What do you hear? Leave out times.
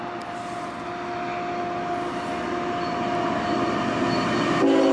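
Horn of an approaching CN freight train led by a GE ET44AC locomotive, sounding long steady blasts that grow louder as it nears.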